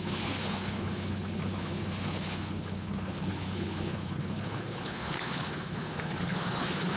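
Boat engine running steadily under wind buffeting the microphone and sea water rushing past. The engine note changes about four and a half seconds in, and there is a sharp click near the end.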